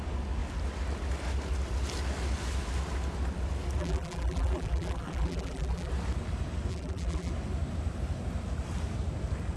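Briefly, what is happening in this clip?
Wind buffeting the microphone in a deep, uneven rumble, with the wash of waves in the strait.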